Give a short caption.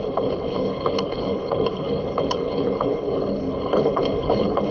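Bicycle rolling on a paved path, heard from a bike-mounted camera.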